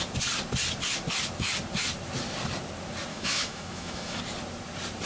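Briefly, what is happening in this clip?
A brush stroked firmly back and forth over carpet to pull out embedded cat hair.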